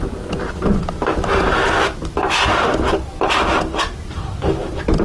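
Squeegee card and cloth rubbed in strokes over a wet, soapy grip film on a kneeboard deck, pushing out trapped water and air. There is a louder handling bump about four and a half seconds in.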